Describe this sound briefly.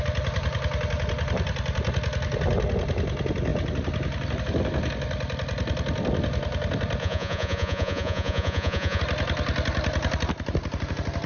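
Kubota RT140 single-cylinder diesel engine of a two-wheel walking tractor running steadily under load as it pulls a plough through soil, with a rapid even chugging.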